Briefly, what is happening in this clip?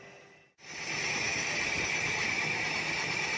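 Electric grinding wheel running steadily, with a steel sickle blade ground against the abrasive wheel.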